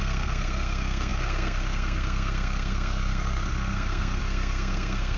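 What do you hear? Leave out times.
Diesel tractor engine running steadily.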